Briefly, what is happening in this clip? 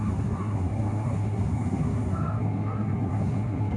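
Interior running noise of a ScotRail Class 158 diesel multiple unit at speed: a steady, loud drone of the underfloor diesel engine mixed with the rumble of wheels on rail.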